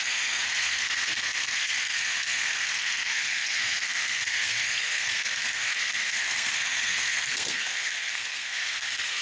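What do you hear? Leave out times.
Model train running on its track.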